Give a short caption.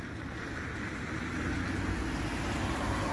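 A car approaching on the road, its engine and tyre noise growing steadily louder as it comes up to pass.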